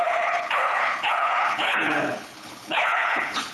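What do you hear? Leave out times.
A young yellow Labrador retriever puppy barking in short, high yips.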